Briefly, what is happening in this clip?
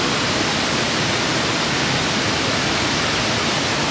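Running stream water: an even, steady rush with no breaks.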